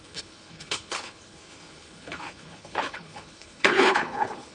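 Handling noise of a charging cable and plug being set up and plugged into a portable power station: a few sharp clicks, then a louder clatter about four seconds in.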